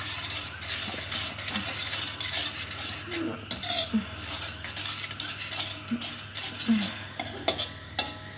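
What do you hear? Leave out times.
Metal ladle stirring and scraping through bubbling chilli sauce in an aluminium wok.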